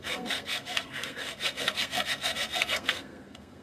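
Hand saw cutting through the metal strap holding the truck's front fuel tank, in quick, even back-and-forth strokes that stop about three seconds in.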